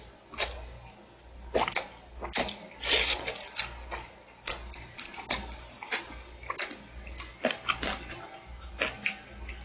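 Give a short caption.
Close-miked chewing of braised chicken.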